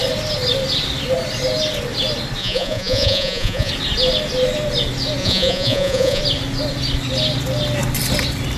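Garden birds calling: a run of short, low cooing notes repeated every half-second or so, with higher chirps from small birds throughout.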